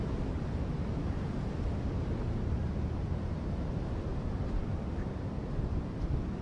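Steady wind rumbling on the microphone, mixed with surf washing on the shore.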